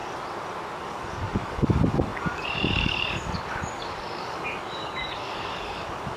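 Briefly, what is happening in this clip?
Outdoor natural ambience: a steady faint hiss.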